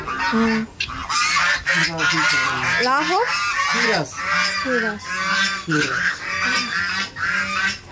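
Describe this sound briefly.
A loud, dense chorus of many birds calling at once, the overlapping calls rising and falling in pitch.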